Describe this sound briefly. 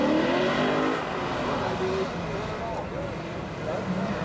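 Chevrolet C6 Corvette's V8 under hard acceleration on an autocross course.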